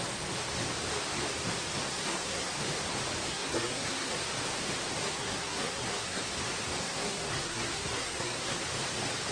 enscherange, rackesmillen, mill wheel
At the mill wheel. The sound as the stowed water floats into the mills wheel room and starts to move the wheel.
Enscherange, Rackesmillen, Mühlenrad
Am Mühlrad. Die Gräusche des gestauten Wassers wie es in die Mühle fliesst und das Mühlrad beginnt anzutreiben.